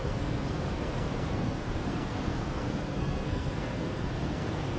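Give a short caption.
Waterfall: a steady rush of falling water, even and unbroken.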